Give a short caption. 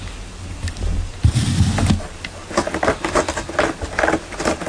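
A cat's claws on a corrugated cardboard scratcher: a soft thump.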